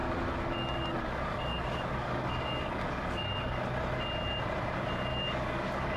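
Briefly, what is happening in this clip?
A lorry's reversing alarm beeping at an even pace over the truck's engine running as the truck backs up.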